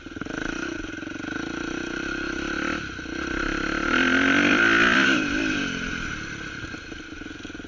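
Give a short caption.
A 250cc four-stroke dirt bike engine being ridden, its revs climbing and dropping as the rider accelerates and shifts.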